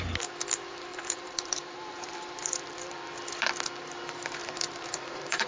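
Small screwdriver tightening screws by hand into a plastic battery housing: scattered light clicks and ticks of the tool and the plastic being handled.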